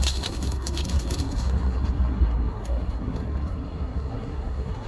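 A steady low rumble throughout, with small clicks and rattles in the first second and a half as the fish lip-grip and lure are handled.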